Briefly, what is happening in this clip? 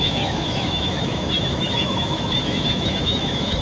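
Rural dawn ambience: a steady high insect trill under scattered bird chirps.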